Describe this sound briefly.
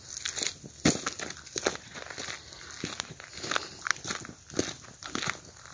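Footsteps through dry fallen leaves and brush at a walking pace, each step a short rustle.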